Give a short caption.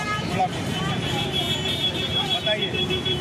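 A vehicle horn sounds one long, steady held note over crowd chatter and street traffic.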